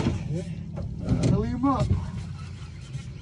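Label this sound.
motor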